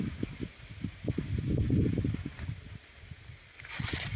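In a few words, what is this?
wind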